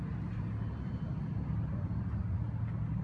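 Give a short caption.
A motor vehicle engine idling: a steady low hum.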